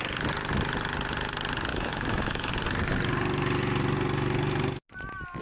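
Small open boat's engine running under way, with a steady rush of wind and water over it; it cuts off suddenly about five seconds in, followed by a brief, quieter wavering tone.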